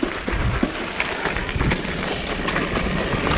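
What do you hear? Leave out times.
Fat-tyre mountain bike rolling along a wet trail.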